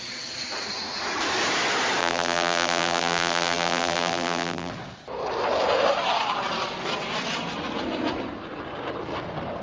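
Fighter jet engines roaring as the jets pass low overhead: a steady roar that swells about one and a half seconds in, breaks off abruptly at a cut, then returns loud with a rising and falling sweep as several jets fly past.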